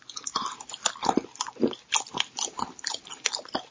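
Close-miked chewing of a mouthful bitten from a blue edible 'soap bar', a chocolate made to look like a Dove soap bar: many short, irregular moist clicks and crackles.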